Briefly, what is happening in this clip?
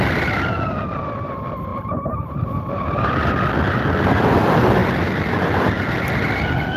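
Heavy wind rushing over a phone microphone in flight, with a whistling tone that slowly rises and falls in pitch.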